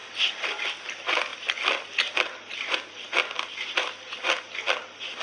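A person chewing crunchy chunks of clay close to the microphone: an even run of crunches, about two to three a second.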